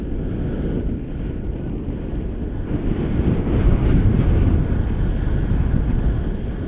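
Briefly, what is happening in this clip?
Wind buffeting the microphone of a camera on a paraglider in flight: a loud, continuous low rumble that swells and eases.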